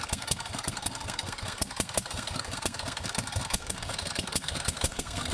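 Small stationary single-cylinder diesel engine of a tubewell pump running steadily, its exhaust beating in a fast, even chug with sharp clacks scattered through it.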